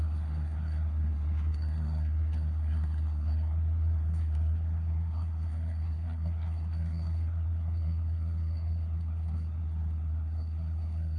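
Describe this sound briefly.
Diesel engine of a small Komatsu crawler bulldozer running steadily as it grades dirt, a low even drone.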